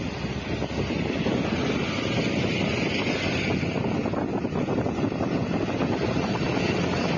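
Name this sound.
car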